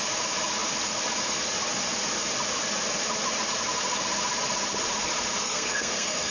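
Steady high-pitched hiss of an insect chorus, with a faint, rapid pulsed call from some animal about three seconds in that lasts a second or two.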